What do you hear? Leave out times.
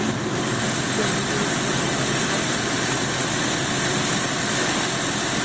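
Diesel multiple unit standing at the platform with its engines idling: a steady, unchanging engine hum.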